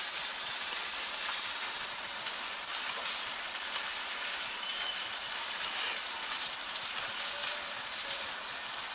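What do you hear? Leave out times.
Bacon-wrapped meatballs sizzling on a gas grill's grate as barbecue sauce is brushed on: a steady high hiss with a few faint ticks.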